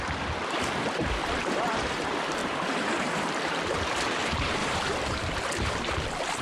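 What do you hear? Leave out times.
Rushing water of a shallow river riffle streaming past a kayak's hull, with frequent splashes and knocks of paddle strokes and some wind buffeting the microphone.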